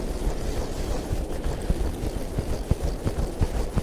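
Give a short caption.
Wind buffeting the microphone.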